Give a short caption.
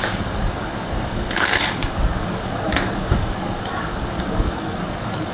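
Small metal hand tools (tweezers and a screwdriver) clicking and clattering as they are put down on a wooden workbench.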